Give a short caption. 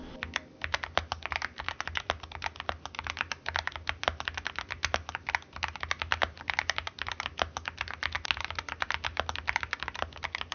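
Typing test on a YUNZII AL66 mechanical keyboard: an aluminium case with a polycarbonate plate and factory-lubed YUNZII Milk switches.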